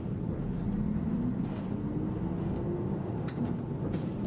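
City bus driving, heard from inside the cabin: a steady engine rumble with a tone that rises in pitch as the bus picks up speed. A few sharp clicks and rattles are heard along with it.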